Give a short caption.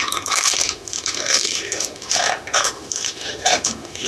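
Irregular crinkling and rustling close to the microphone, in short bursts: brown packing tape being handled and pressed over a mouth.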